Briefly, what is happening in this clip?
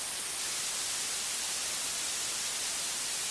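Steady colored noise used as a sleep sound: an even, unbroken hiss, brightest in the high end, that does not change.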